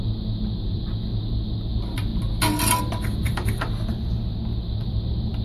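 Soldering iron tip jabbed and wiped in a brass-wool tip cleaner: a brief metallic scratching and clatter about two and a half seconds in, over a steady low hum.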